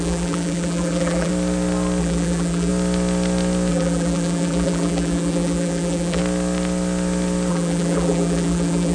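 Steady electrical mains hum, a stack of fixed buzzing tones, over a hiss of static on the audio track, unchanging throughout.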